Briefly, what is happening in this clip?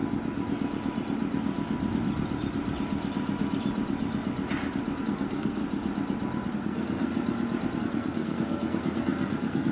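Meitetsu 6000 series two-car electric train running slowly into the station, its wheels clicking over the rail joints.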